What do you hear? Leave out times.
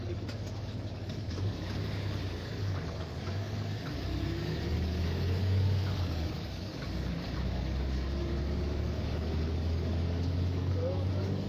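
City bus engine running with a steady low hum.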